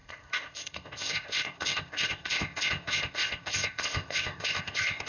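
Hand ratchet wrench clicking steadily, about five clicks a second, as it spins the 15 mm nut off the outer tie rod end's stud.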